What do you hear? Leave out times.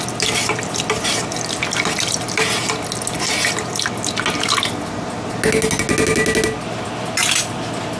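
A spoon stirring broth in a pot: irregular sloshing and splashing with light knocks of the spoon against the pot, over a steady low hum.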